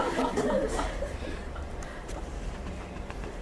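Brief laughter in the first second or so, then a pause filled by a steady low rumble and faint room hiss.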